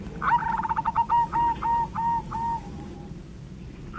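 A bird calling: a run of clear, repeated notes that starts fast and slows down, beginning about half a second in. A second run starts near the end.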